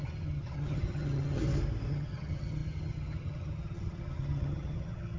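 Semi-truck diesel engine running steadily while driving, a low drone, with a faint high whine that slowly falls in pitch.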